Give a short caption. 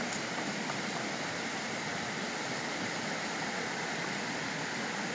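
Steady rushing outdoor background noise, even throughout.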